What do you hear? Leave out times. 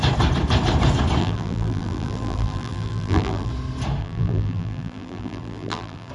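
Freightliner/McNeilus rear-loader garbage truck idling steadily while wheeled carts are tipped into its rear hopper. Loads of trash clatter in, with knocks of the carts against the hopper.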